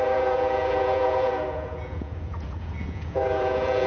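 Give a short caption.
CSX diesel freight locomotive sounding its horn in several blasts.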